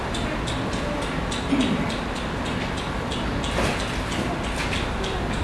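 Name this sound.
ticking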